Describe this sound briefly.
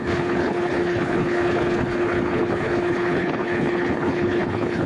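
Yamaha 115 outboard motor running at a steady high speed, pushing a speedboat, with water rushing and spraying along the hull.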